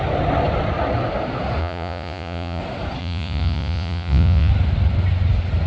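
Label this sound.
traffic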